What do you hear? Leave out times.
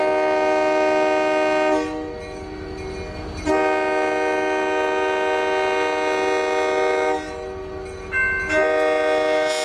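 Diesel locomotive horn sounding for a road grade crossing.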